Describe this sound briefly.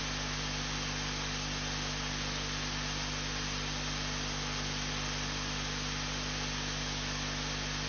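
Steady, unchanging hiss with a low hum underneath and no distinct events: background room and recording noise.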